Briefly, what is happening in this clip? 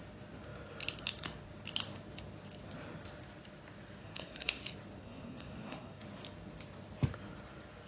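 Plastic LEGO bricks being handled and pressed together by hand: scattered sharp small clicks.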